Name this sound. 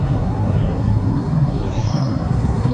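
bird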